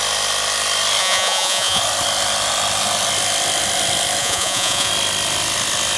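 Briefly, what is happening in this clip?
A 12-volt handheld car vacuum and air compressor combo running in compressor mode, its small electric motor humming steadily with a high whine as it pumps air through a hose into an exercise ball.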